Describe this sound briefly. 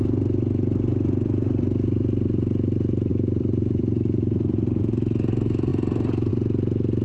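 Off-road vehicle's engine running loud and steady at an unchanging pitch.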